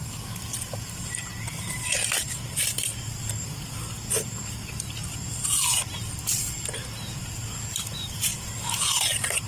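Watermelon being bitten and chewed: wet crunches at uneven intervals, several in a cluster near the end, over a steady low hum.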